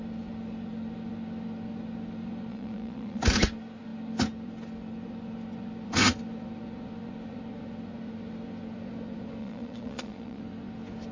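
Lincoln MIG welder striking short tack welds on a steel nut: a brief arc crackle about three and a half seconds in, a shorter one just after, and another about six seconds in, over a steady low hum.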